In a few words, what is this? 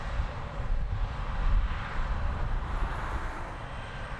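combine harvester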